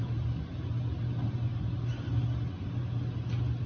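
A steady low hum, with a couple of faint clicks.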